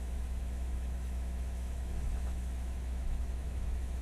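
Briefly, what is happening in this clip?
Steady low engine drone heard from inside a truck cab.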